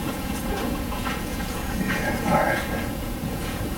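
Steady hiss of room noise and recording noise. A short laugh comes at the very start, and a faint voice is heard about two and a half seconds in.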